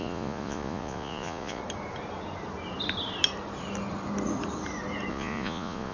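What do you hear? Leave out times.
Small birds chirping and trilling continuously.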